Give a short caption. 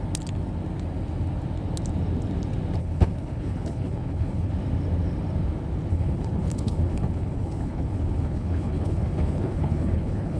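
Diesel engines of the passenger ferry Pintas Luxury 1, a steady low drone and rumble as the ferry moves slowly past close by.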